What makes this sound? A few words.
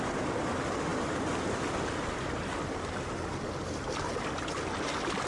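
ocean waves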